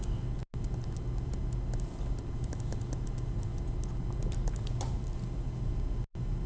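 Stylus tapping and ticking on a tablet screen while handwriting: a run of faint, irregular clicks over a steady low hum. The audio cuts out completely for an instant twice.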